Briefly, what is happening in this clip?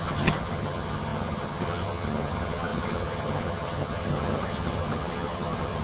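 Honeybees buzzing steadily around an open hive, with a few scattered sharp knocks of wooden frames and a metal hive tool.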